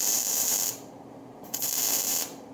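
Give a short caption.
MIG welding arc crackling in four bursts as thin-wall square tube is welded to heavier tube.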